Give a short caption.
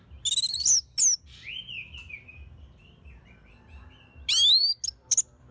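Male orange-headed thrush singing in repeated bursts of rapid, high, sweeping whistled notes.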